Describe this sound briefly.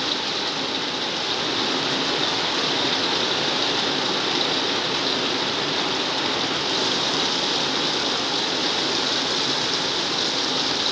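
Heavy rain falling in a steady downpour, drumming on corrugated metal roofing.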